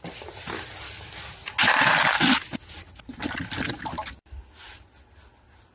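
Clear plastic bag rustling and crinkling as a hand handles it. The sound is loudest for about a second in the middle, then fades out a little past halfway.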